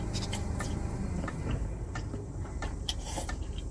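Ramen noodles and broth being slurped and sipped straight from a paper cup, with many small clicks from the metal fork and mouth, over a low steady hum.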